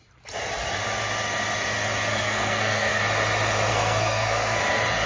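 Dyson V15 Detect cordless stick vacuum switching on about half a second in and running steadily, a low hum under a thin high whine, with its mini motorised brush head on sofa upholstery.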